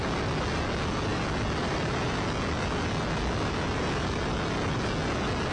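Open-wheel race car running at speed, heard from a camera mounted on the car: engine and wind buffeting on the microphone blend into one loud, even noise with no clear engine note, loud enough to overload the recording.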